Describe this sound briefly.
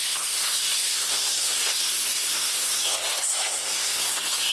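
Compressed-air blow gun hissing as it blows gasoline and loosened grime off a soaked small-engine cylinder block.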